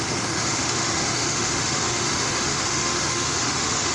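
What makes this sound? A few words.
truck engine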